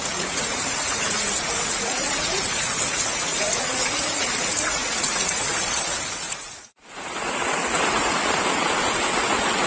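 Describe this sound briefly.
Heavy rain falling steadily on trees and foliage, an even dense hiss.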